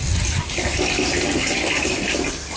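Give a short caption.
A Kuvasz puppy chewing and mouthing a rubber ball: wet gnawing and licking with many small clicks, over a low rumble.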